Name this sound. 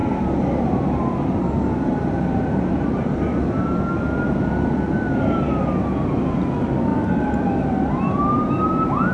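siren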